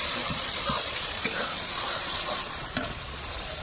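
Spice masala sizzling in hot oil in a metal wok (kadhai), stirred with a metal ladle that scrapes and clicks against the pan now and then. The oil has begun to separate from the masala, the sign that it is nearly fried through.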